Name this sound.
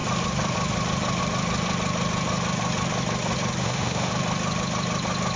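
car engine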